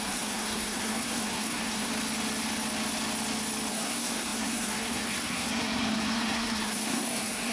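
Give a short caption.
Sawmill machinery running steadily, a constant engine-like drone with a strong low hum.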